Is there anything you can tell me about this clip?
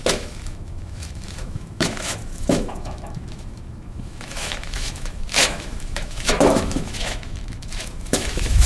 FX Footsteps Metal 02
foley, foot, footsteps, shoe, step